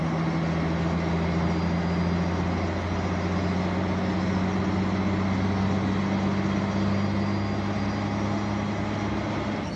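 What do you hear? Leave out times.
Heavy truck's diesel engine heard from inside the cab, pulling steadily under load.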